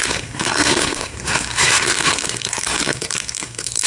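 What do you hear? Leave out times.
Clear plastic bag crinkling and rustling as it is pulled open and handled, in irregular bursts.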